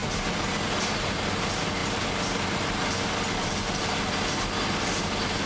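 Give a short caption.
Steady engine drone and tyre and road rumble heard inside the cabin of a moving road vehicle, with a constant low hum.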